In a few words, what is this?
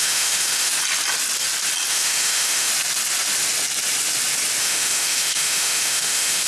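frying pan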